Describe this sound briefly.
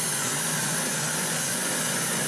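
Diesel engine of a limited super stock pulling tractor at full throttle, dragging a weight-transfer sled down the track. It runs loud and steady with a strong hiss on top, and its pitch wavers up and down as it pulls.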